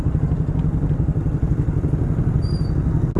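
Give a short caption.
Suzuki Raider Fi 150's single-cylinder engine, running on its stock ECU, pulling hard under acceleration with rapid, even exhaust pulses.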